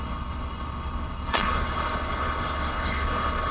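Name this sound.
recording hum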